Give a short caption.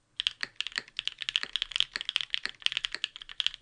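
Continuous typing on an SPV1 custom mechanical keyboard with lubed and filmed BSUN X linear switches in a polycarbonate plate, GMK keycaps, and the case force-broken with tape to damp hollowness. Quick keystrokes run in a dense stream with a few short pauses.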